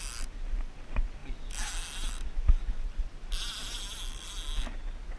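Fishing reel whirring in three short bursts of about a second each, with a fish on the line. A couple of faint low knocks fall between the bursts.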